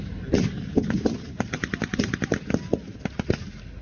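Blank gunfire in a staged WWII battle: repeated single shots and a rapid machine-gun burst about one and a half seconds in, over the low running of armoured vehicles' engines.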